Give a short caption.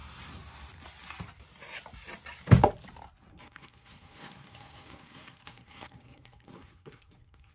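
Cardboard box and plastic packaging being handled while a record player is unboxed: rustling and crinkling of cardboard and a clear plastic bag, with scattered clicks.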